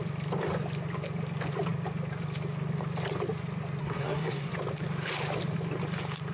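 A small motorboat's engine running at steady low revs, with water splashing against the hull about once a second.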